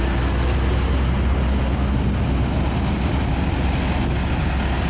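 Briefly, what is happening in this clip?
A line of tow trucks, flatbeds and wreckers, driving past one after another, their engines running with a steady low hum.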